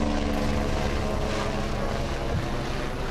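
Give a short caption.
A droning engine passing by.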